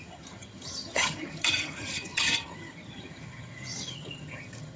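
Stainless steel serving ladle clinking against a steel pot and steel plates while curry is served: three sharp metallic clinks in the first half, each with a short ring.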